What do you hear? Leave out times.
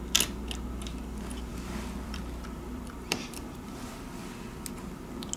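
Small scattered clicks and taps of a Xiaomi Mi 9's parts being handled by hand: the battery is set into the frame and connectors are pressed onto the board.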